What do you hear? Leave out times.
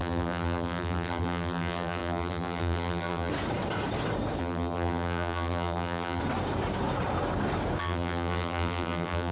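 A rail vehicle running along the track, its wheels clattering steadily on the rails, with frequent small clicks over a constant running noise.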